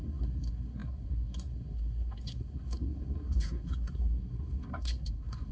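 A person chewing a frosted Pop-Tart toaster pastry with the mouth close to the microphone: soft, irregular crunches and mouth clicks, a few louder ones around the middle and near the end, where a fresh bite is taken. A low steady hum runs underneath.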